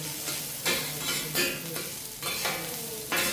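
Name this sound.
griddle frying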